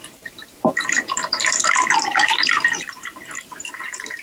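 Vinegar poured into a measuring cup: a small knock about a second in, then about two seconds of faint trickling and splashing that stops.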